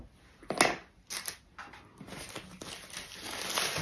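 A couple of sharp knocks on a wooden table, then the crinkling of a foil sandwich wrapper being unwrapped, growing louder from about halfway through.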